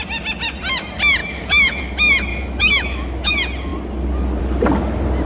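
A bird calling: a quick run of five short calls, then about six longer calls, each rising and falling in pitch, roughly half a second apart.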